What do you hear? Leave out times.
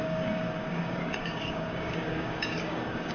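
Butter knife and fork clinking against plates as the meat is cut and eaten.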